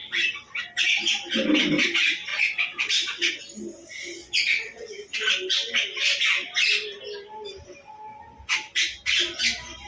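Animal squawking and chirping in short, rapid clusters, with a lower, fuller call about one and a half seconds in.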